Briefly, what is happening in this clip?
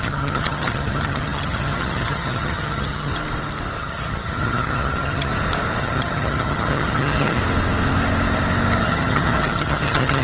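Motorcycle riding on a rain-soaked road: its engine running, the note building and easing with the throttle, over a steady hiss of tyres on wet tarmac and wind on the microphone.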